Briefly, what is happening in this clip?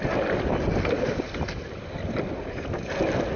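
Wooden rowing boat being rowed.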